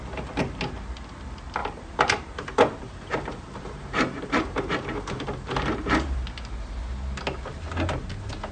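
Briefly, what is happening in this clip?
Irregular light clicks, taps and scrapes of a hand screwdriver working out the stand-bracket screws on the back of a Dell OptiPlex 3011 all-in-one PC.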